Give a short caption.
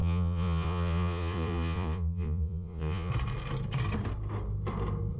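Loose metal rattling and scraping over a tow truck's running engine: tow chain and hooks being handled and dragged on the steel flatbed deck.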